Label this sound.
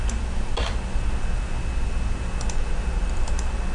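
keyboard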